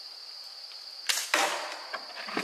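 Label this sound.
slingshot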